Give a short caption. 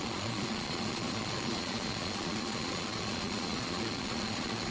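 Glass-processing machinery running steadily, a dense mechanical hum with a few steady high tones.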